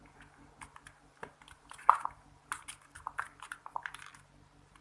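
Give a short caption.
Fingers pressing the folded-paper cubes of a homemade origami pop-it fidget toy: faint, irregular crinkly paper clicks in quick runs.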